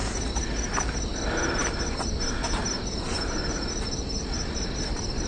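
Crickets chirping: a faint, steady high-pitched trill of quick, evenly spaced pulses.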